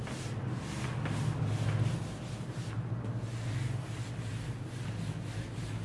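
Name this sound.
rubbing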